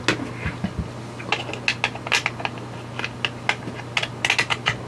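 Irregular sharp clicks and taps of plastic as a USB cable plug is pushed into and worked against the port of an opened power bank, its plastic case handled in the hand, with a quick run of clicks near the end.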